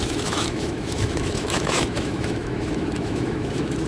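Paper and packaging being handled: soft rustling, with brief scuffs about half a second in and again near two seconds.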